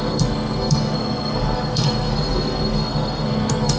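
About five scattered sharp clicks of a computer mouse and keyboard, over faint room tone with a constant high-pitched tone.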